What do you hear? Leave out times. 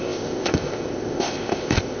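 Computer keyboard keystrokes.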